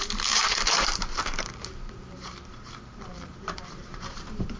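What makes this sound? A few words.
foil card pack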